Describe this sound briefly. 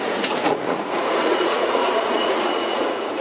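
A 1972 Kone/ASEA/Graham inclined elevator car travelling along its inclined track, with a steady rumbling rattle of its running gear.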